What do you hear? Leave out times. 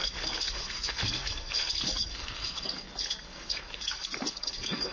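A small northern pike splashing and thrashing at the surface beside the boat as it is reeled in, with water slapping against the hull and many short clicks.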